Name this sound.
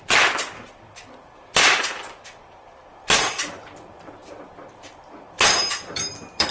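pellet gun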